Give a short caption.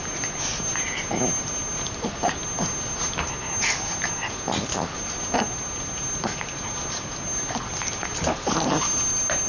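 Bulldog and pug puppies playing: scattered clicks and scuffling sounds, with a few short whines.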